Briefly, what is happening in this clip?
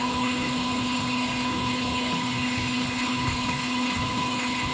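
A 100-ton hydraulic press's pump unit running with a steady hum and whine as its guillotine blade moves down.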